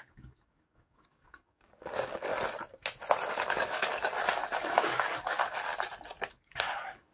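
Plastic cup of iced drink being shaken, the ice rattling and crunching against its sides for about four seconds, followed by short sips through a straw near the end.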